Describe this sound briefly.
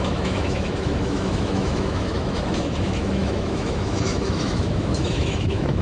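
Freight train of tank cars rolling past: a steady rumble of steel wheels on rail.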